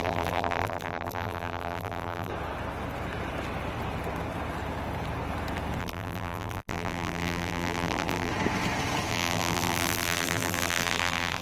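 Steady outdoor wind noise with fine ticking, cut off for a moment about six and a half seconds in and swelling louder about nine and a half seconds in.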